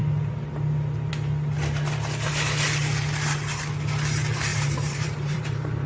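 A steady low hum, with faint crackling and rustling from about one and a half seconds in to near the end.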